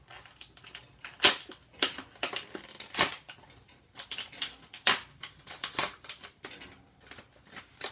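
Stiff plastic blister packaging of a die-cast toy car crackling and clicking irregularly as it is handled and pried open.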